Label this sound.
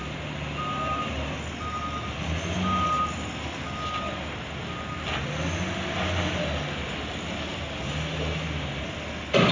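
truck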